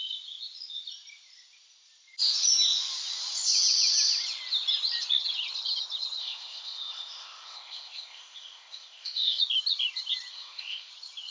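Dawn chorus of many small songbirds, with rapid high chirps and trills overlapping. About two and a half seconds in, a faint steady rushing background noise joins.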